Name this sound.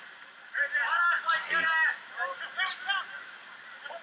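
shouting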